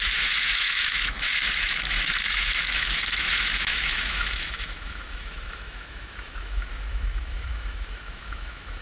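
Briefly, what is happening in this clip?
Skis hissing and scraping over packed snow on a downhill run, with wind buffeting the microphone.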